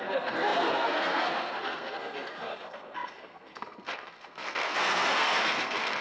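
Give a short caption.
Sitcom laugh track.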